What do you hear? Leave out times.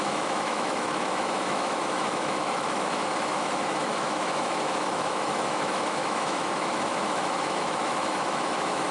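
00 Frick circular sawmill running: its engine power unit and big circular blade make a loud, steady mechanical drone.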